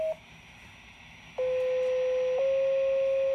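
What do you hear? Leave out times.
Two-tone sequential fire pager tones from a handheld radio's speaker, sent in the county pager test to set off the departments' pagers.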